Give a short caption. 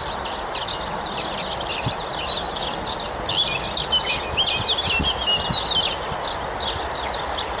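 Many birds chirping and singing over a steady background hiss, with a few brief low thumps.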